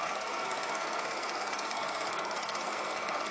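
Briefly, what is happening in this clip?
Super 8 film projector running: a steady, fast mechanical clatter from the film transport, with no soundtrack because the digest is a silent print.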